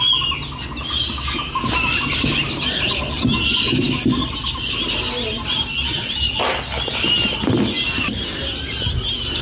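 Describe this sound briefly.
Many young songbird chicks chirping without pause in short, high calls, over the rustling and knocks of a cardboard box being handled.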